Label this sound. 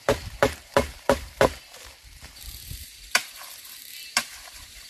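knife chopping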